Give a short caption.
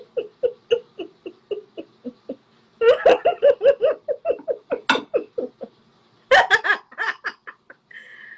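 Hearty laughter: rapid, rhythmic ha-ha pulses in several loud bouts with short breaks between them; the last bout opens with a high held shriek.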